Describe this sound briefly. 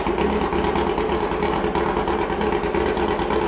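Freshly built 2332cc air-cooled VW flat-four on twin 48 IDA Weber carburettors, idling steadily through a single stinger exhaust on its first run.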